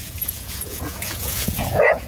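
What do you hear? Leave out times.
Dog barking in short single barks at irregular intervals, about ten in all, with a low rumble between them.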